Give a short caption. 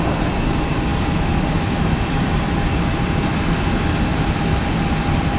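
Pilatus PC-12's single Pratt & Whitney PT6A turboprop engine running at low power during its landing roll and taxi: a steady hum with a faint steady whine.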